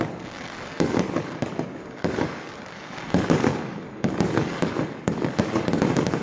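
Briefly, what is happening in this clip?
Fireworks display: aerial shells bursting one after another in a continuous barrage.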